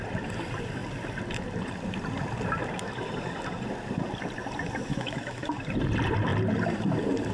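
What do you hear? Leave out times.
Scuba regulator breathing heard underwater.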